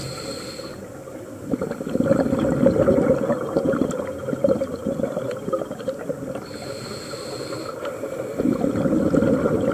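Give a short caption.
Scuba diver breathing through a regulator underwater.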